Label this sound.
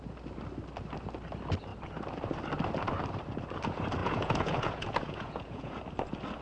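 horse hooves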